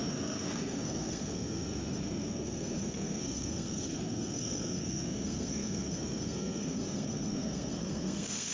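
Propane cooker burner running steadily under a cast iron skillet, with insects buzzing on two steady high notes. Near the end a loud sizzle rises as battered turtle meat fries in the hot fat.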